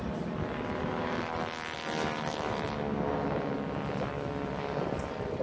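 Several piston-engined propeller aerobatic planes flying overhead in formation. Their engines make a steady, layered drone that swells with a rushing noise about one and a half seconds in, then eases.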